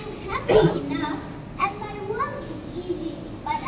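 A child speaking lines into a stage microphone in short phrases with pauses between them.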